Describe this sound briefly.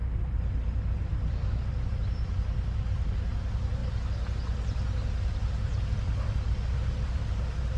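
A boat engine running steadily with a low, even rumble.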